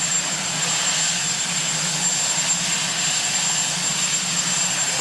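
Sikorsky VH-3D Sea King helicopter running on the ground with its turbine engines going. A steady rushing hum carries a thin, constant high whine throughout.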